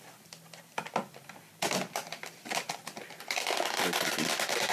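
Packaging crinkling and crackling as it is handled: a few scattered crackles in the first half, then dense, continuous crinkling from about three and a half seconds in.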